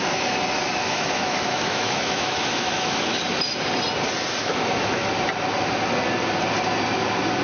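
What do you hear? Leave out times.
Selco panel saw running: a steady loud machine noise with a faint hum, and a few short louder hisses now and then.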